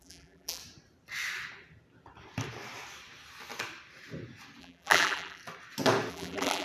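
Stiff plastic blister packaging being handled and pulled open by hand, crackling and crinkling. There are a few clicks at first, and the crackling turns louder and denser from about four and a half seconds in.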